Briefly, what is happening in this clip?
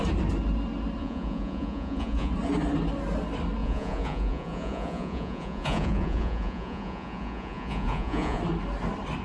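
Fadal VMC 15 CNC vertical mill running a Renishaw probing cycle: axis motors whirring as the machine moves the probe between touch points.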